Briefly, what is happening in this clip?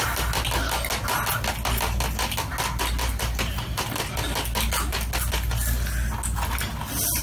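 Hot Cheetos and Takis chips crunching as they are chewed, a quick, uneven run of crisp crunches.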